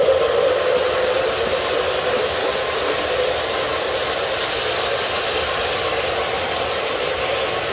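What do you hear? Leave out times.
Several O-gauge model trains running at once on three-rail track: a steady rolling rumble of wheels and motors.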